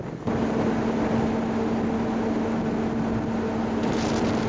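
Steady low drone from the Interislander ferry over a rush of wind and water. It starts abruptly about half a second in and holds one even pitch.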